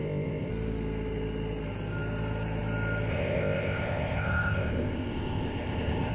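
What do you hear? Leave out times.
John Deere mini excavator's diesel engine running steadily while the arm and bucket are worked over a trench.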